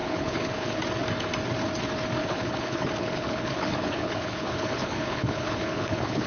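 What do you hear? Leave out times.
Scattered light clicks and knocks of an SWR meter and its coax cables being lifted and handled, over a steady faint hum and hiss.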